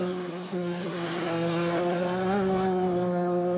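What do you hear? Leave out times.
Peugeot 106 Rally race car's four-cylinder engine revving hard up a hill-climb course, the pitch climbing and dropping again and again with gear changes and corners.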